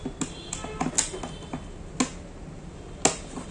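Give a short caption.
Small screwdriver taking screws out of plastic tabs on a cardboard packaging box: irregular sharp clicks and ticks of metal on screw and plastic.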